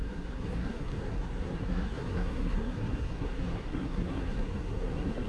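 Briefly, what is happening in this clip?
KTM 1290 Super Adventure S's V-twin engine under way, with a heavy rush of wind on the microphone.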